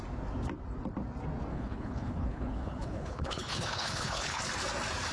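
Small aluminium fishing boat under way close to a bank: a steady low rumble with a few knocks in the first half, then from a bit past halfway a louder, even rushing of water along the hull.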